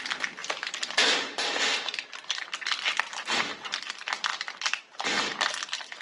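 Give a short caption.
A plastic hardware bag crinkling as it is opened, with many small clicks of metal nuts and washers being handled on a steel mesh cart bed.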